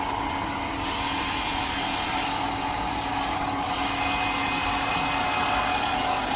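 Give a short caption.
LEGO Technic 8043 excavator's electric motors whirring as they drive its linear actuators and gears. The whine stops and restarts several times and shifts in pitch as different functions run.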